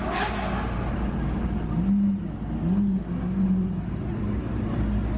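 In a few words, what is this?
car engine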